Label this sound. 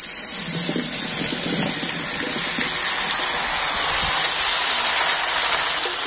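frying oil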